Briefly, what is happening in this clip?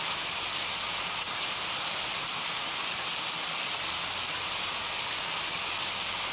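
Steady rain falling: an even hiss with scattered sharper ticks of single drops.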